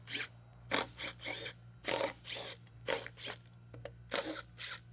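Cordless impact driver with a socket spinning out the bearing-housing bolts of a centrifugal blower, running in about ten short bursts with brief pauses between them.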